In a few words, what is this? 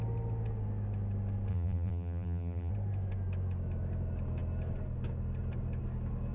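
vehicle engine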